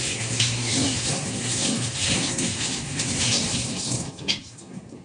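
Kitchen tap running as tomatoes are rinsed under it. The water shuts off about four seconds in.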